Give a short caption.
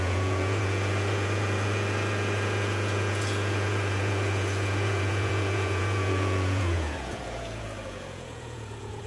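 Land Rover Freelander 1.8-litre four-cylinder petrol engine held at raised revs.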